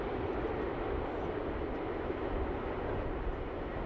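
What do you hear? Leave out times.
Jet engine noise of a landing Boeing 747-8 freighter, with its four GEnx engines, as it touches down and rolls out: a loud, steady rush with a deep rumble.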